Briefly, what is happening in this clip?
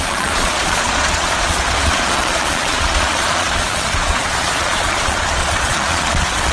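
Shallow water rushing and rippling steadily over a shingle beach, a continuous babbling flow.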